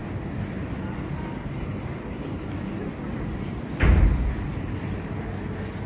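Steady low rumble of outdoor city ambience, with one sudden loud low thump about four seconds in.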